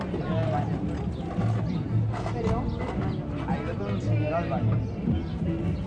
Lisbonne, Portugal - Feira da Ladra: flea market
Feira da Ladra: flea market that takes place every Tuesday and Saturday in the Campo de Santa Clara (Alfama)